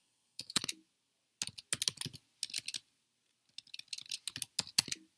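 Computer keyboard being typed on: short bursts of keystrokes with brief pauses between them, as a command is typed and partly deleted.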